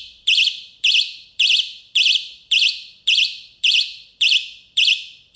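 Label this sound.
alarm buzzer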